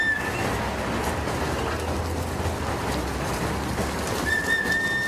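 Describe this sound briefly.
A plastic whistle blown in a series of short and long blasts, about eight in all, each a steady shrill tone.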